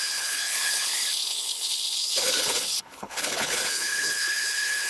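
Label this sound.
power tool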